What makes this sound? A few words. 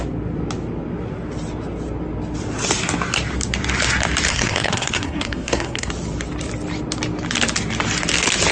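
paper wrap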